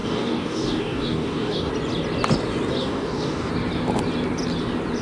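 Small birds chirping over and over in short calls over a steady low outdoor hum, with a single sharp click about two seconds in.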